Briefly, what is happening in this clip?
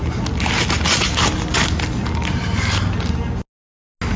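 A chef's knife sawing through a sandwich wrapped in brown paper and plastic film on a wooden cutting board.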